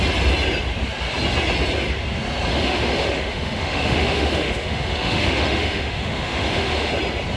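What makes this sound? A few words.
passenger train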